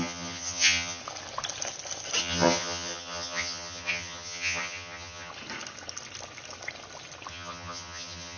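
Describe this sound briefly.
Coated catfish fillets deep-frying in hot oil in a pan: a steady sizzle full of fine crackling pops.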